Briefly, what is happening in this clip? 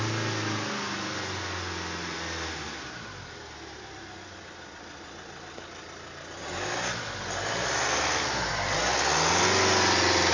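Hyundai Sonata 2.0 CRDi four-cylinder diesel engine running and being revved up and down several times.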